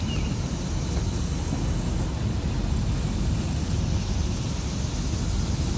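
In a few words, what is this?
insects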